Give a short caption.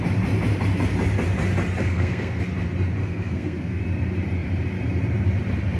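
BNSF double-stack intermodal freight train rolling past at close range: steady rumble of steel wheels on rail under the loaded container well cars.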